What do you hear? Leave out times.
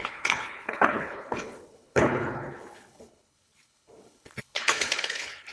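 Metal waveguide sections knocking and clanking as a matched termination is handled and fitted onto an isolator port. A quick series of knocks.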